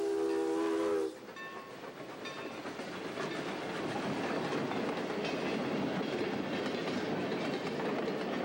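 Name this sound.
steam train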